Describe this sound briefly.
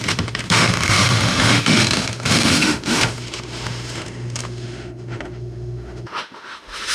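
Rustling and handling noise as hands smooth release fabric over the fresh fiberglass layup on the boat hull.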